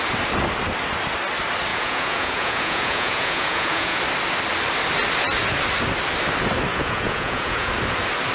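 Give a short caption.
Typhoon wind and torrential rain: a loud, dense, steady rush of driving rain, with gusts surging low down as the wind buffets the microphone.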